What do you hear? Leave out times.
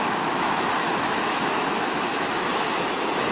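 Ocean surf breaking and washing over a shore of dark rounded pebbles, a continuous rush of water that swells louder and eases off as each set of waves comes in.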